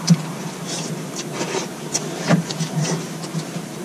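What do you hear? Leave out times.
Light clicks, taps and scrapes of chopsticks and a fork against small food containers, with soft rustling of clothing, as people eat.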